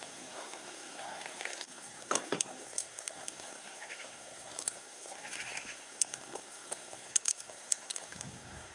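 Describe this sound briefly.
A hen clucking.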